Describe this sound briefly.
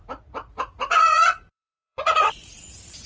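Hens clucking in short repeated notes.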